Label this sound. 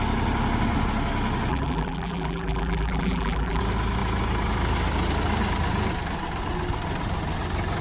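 tractor engine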